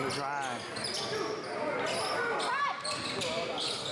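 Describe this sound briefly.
Basketball dribbled on a hardwood gym floor during play, with voices of players and onlookers echoing around a large gymnasium.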